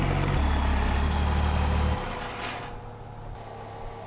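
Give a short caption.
An old tow truck's engine running loud and steady with a low rumble.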